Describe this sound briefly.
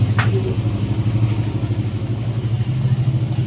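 Gas stove burner running under an iron kadhai of heating oil: a steady low rumble with a fast flutter.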